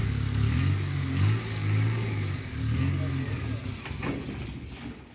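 An engine running with a low, steady drone that shifts pitch a few times, then fades away over the last second or two; a couple of sharp clicks near the end.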